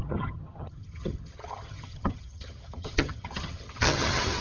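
Kevlar canoe landing on a sand beach: a few light knocks on the hull, then near the end a loud, short scraping rush as the hull slides onto the sand.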